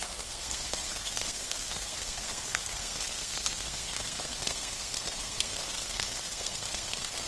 Old watertower after a rain. It leaks water from above... One day it will surely fall down and hopefully I will not stay near recording..